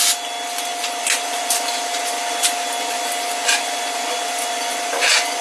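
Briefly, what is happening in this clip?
Handheld grinder grinding steel in long passes, stopping briefly a few times, over a steady high whine.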